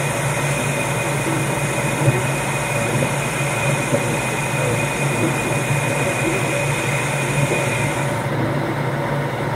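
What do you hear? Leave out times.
Manual metal lathe running and boring out the centre of a metal billet: a steady motor hum under the hiss of the cutting tool, with a thin high whine and a few faint ticks.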